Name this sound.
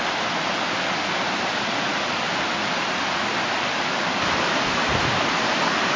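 weir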